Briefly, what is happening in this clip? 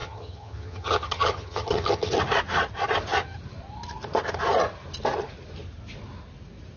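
A knife sawing crosswise through a catla fish to cut it into steaks: rasping, scraping strokes of the blade through the fish's body.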